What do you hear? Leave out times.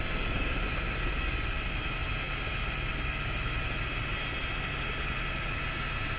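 Helicopter in flight heard from inside the cockpit: steady rotor noise with a constant high turbine whine.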